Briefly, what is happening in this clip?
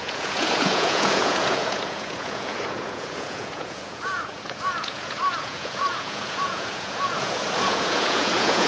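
Small waves washing onto shore rocks.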